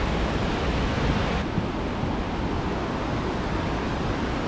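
Steady rushing roar of Linville Falls' cascading water. It changes slightly in tone about one and a half seconds in.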